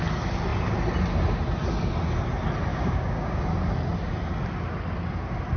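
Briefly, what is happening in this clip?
Heavy low-loader lorries carrying tracked machines going by close, a steady rumble of engines and tyres mixed with wind buffeting the microphone.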